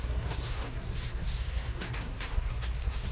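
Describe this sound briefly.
Low steady hum with faint, scattered light clicks and rustles, as of small objects being handled on a table.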